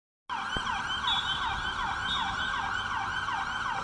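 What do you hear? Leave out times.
Sirens of an ambulance and its police SUV escort sounding together, several fast yelping cycles overlapping.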